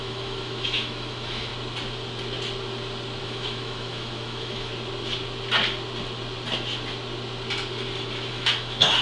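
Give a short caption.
Steady low hum in a machine shop, with scattered light metallic clinks and taps of tools being handled at the mill.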